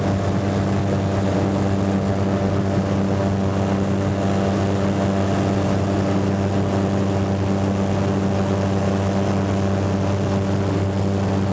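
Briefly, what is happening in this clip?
Ski plane's propeller engine droning steadily, its pitch unchanging, with a thin high whine above the drone.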